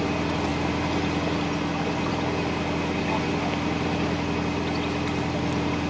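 A narrowboat's engine running steadily as the boat cruises, a constant low drone with a steady hum above it. Near the end the low rumble drops away abruptly.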